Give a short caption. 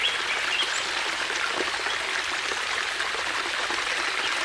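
Shallow water trickling and splashing over pebbles and low stone steps in a landscaped stream, a steady hiss, with birds chirping now and then.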